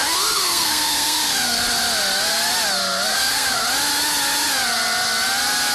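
GEPRC FPV drone's brushless motors and propellers whining loudly, heard close from the onboard camera. The pitch wavers up and down with throttle changes.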